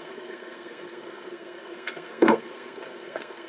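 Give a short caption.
Hands kneading parotta dough on a granite countertop: soft squishing and pressing, with a few sharp knocks and slaps against the counter scattered through.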